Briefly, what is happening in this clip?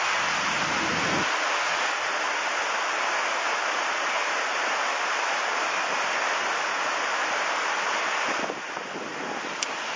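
Shallow, boulder-strewn river rapids rushing steadily over rocks.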